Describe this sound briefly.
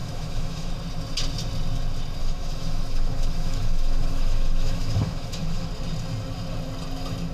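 Engine running steadily at low speed.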